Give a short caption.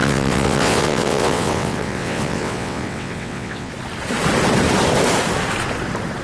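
Sea surf.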